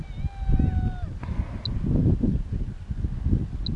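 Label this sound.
wind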